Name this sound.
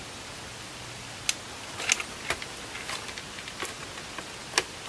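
handling noise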